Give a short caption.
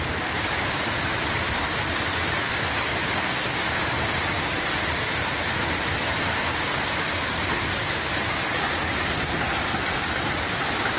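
A hailstorm: hailstones mixed with heavy rain pelting down on a wet road and parked cars, a dense, steady rush of countless small impacts.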